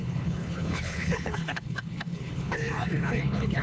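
Road traffic: a steady low engine drone with the noise of passing vehicles.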